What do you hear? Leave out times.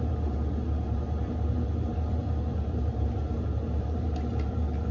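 Panasonic NA-F140B6 top-load washing machine on its spin cycle: a steady motor hum and drum rumble.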